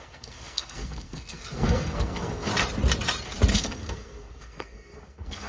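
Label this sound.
car door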